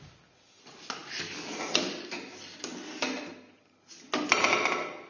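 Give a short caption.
Handling noise from loose vacuum-cleaner parts: plastic nozzles, a metal extension tube and a dust-bag pack knocked, clacked and shuffled against a tiled floor in irregular bursts.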